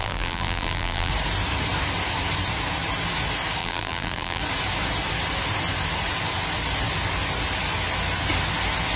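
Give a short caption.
A pan of prawns frying on a gas hob, sizzling with a steady even hiss.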